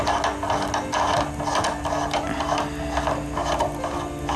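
Plastic phone-holder clamp on a ring light being worked by hand, its knob turned as a phone is pressed in, giving a run of small irregular clicks and rattles over a faint steady hum.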